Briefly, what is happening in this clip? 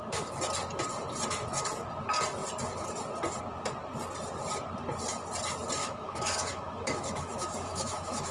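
A utensil stirring sauce in a pot, with scattered clinks and scrapes against the pot's sides, over a steady background hum.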